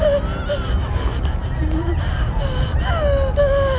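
A frightened young boy gasping and whimpering in short, shaky breaths, with a longer falling whimper near the end, over a steady low rumble.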